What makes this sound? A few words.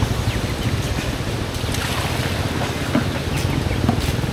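dishes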